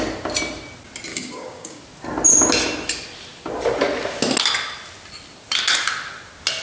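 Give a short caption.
Irregular metallic clicks, clinks and knocks from hands working on a 2016 Yamaha R6's front brake caliper, its pad hardware and hand tools during a brake pad change, some with a short ring.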